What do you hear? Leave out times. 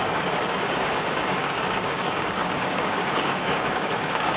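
Rain falling steadily on a car's roof and windows, heard from inside the parked car as a dense, even patter.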